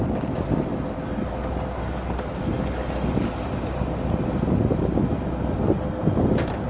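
Wind buffeting the microphone in a gusty low rumble, over the steady drone of a rigid inflatable boat's engine as the boat motors away across the water.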